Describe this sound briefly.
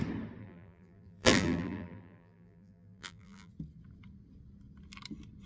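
Kel-Tec PMR-30 pistol firing .22 WMR rounds.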